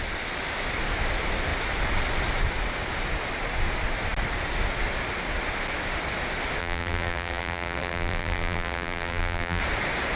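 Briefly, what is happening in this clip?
Wind blowing on an outdoor nest-camera microphone.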